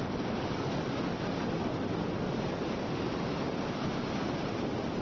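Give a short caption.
Steady rush of wind buffeting the microphone over choppy sea and breaking surf.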